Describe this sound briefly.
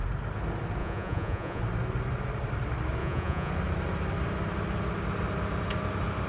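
Heavy diesel engine of earthmoving machinery working hard.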